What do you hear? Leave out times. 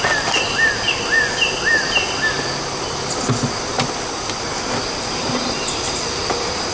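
Steady high-pitched insect chorus in the background.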